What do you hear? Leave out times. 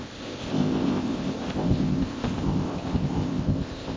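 Wind buffeting the microphone of a GoPro riding on a moving dog sled, with the rumble of the sled running over the snow trail.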